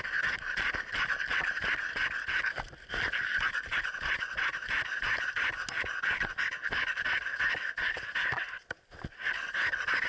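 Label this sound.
dog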